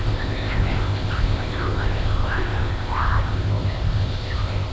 角板山公園, 桃園市復興區 - walking in the park
in the park, Lawn mower, Traffic sound, Tourists, Dog, The plane flew through